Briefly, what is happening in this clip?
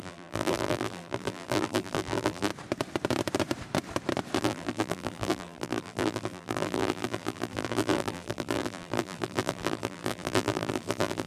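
Senatore Fireworks aerial display.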